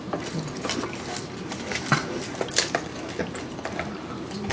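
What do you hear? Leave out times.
Eating and table handling: chewing, a metal fork clicking in a plastic takeout container, and aluminium foil crinkling as it is handled. These come as a scatter of short clicks and rustles.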